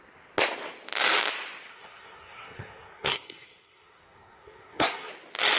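Aerial fireworks bursting: three sharp bangs, about a second in, a little past three seconds and about five seconds in. The first and last bangs are each followed by a short rush of noise.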